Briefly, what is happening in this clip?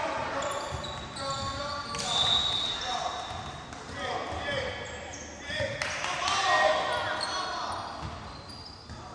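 A basketball dribbled and bouncing on a hardwood gym floor during a game, echoing in a large hall.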